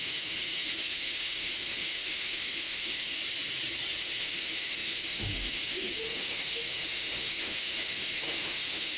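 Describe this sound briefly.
A steady high hiss.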